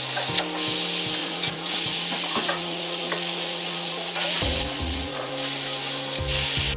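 Steaks sizzling in a hot cast-iron skillet on a propane camp stove, a steady frying hiss that cuts off suddenly near the end.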